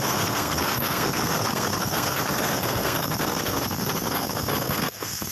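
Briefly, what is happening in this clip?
Bench grinder wire wheel brushing a metal piece, a loud steady rasping hiss.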